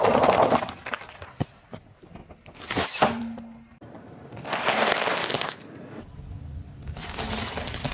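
A car tyre rolling over and crushing a series of objects: paper cups, a foil balloon and lettuce leaves. It is heard as four separate bursts of crunching and crackling, with short quieter gaps between.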